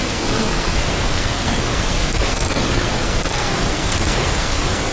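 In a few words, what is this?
computer mouse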